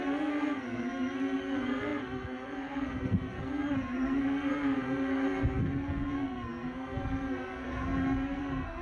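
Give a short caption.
E-flite Convergence VTOL hovering in tricopter mode: its three electric motors and propellers whine steadily, the pitch wavering up and down as they hold the model against gusty wind. Low wind rumbles on the microphone come now and then.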